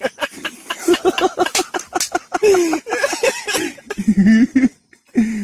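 Men laughing hard in short, broken bursts, with breathy catches and clicky sounds through the first couple of seconds.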